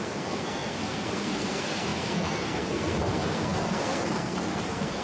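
Sea surf washing against a rocky shore, a steady rushing, with wind on the microphone.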